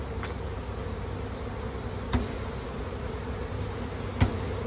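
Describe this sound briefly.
Honeybees buzzing in a steady, dense hum around an open hive, broken by occasional sharp clicks and knocks.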